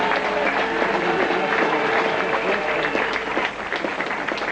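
Crowd applauding, many hands clapping together, with a steady tone held underneath until nearly four seconds in.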